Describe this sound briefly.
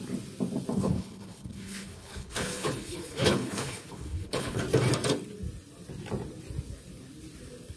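Chicken tikka skewers sizzling over glowing charcoal in a small brazier.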